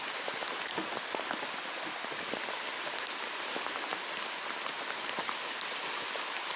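Steady rain falling, with scattered sharper drop ticks, one louder about half a second in.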